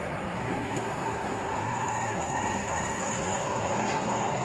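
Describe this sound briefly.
MTR M-Train electric multiple unit running, heard from inside the passenger car: a steady, loud rumble of wheels and running gear.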